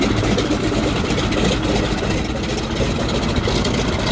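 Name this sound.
floatplane engine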